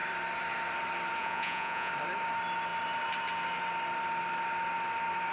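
Steady machine noise starting a moment in: a continuous whirring with a constant mid-pitched whine running through it.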